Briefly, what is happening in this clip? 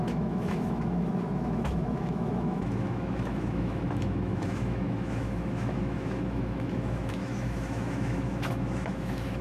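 A vehicle engine idling steadily, with a few sharp knocks over it.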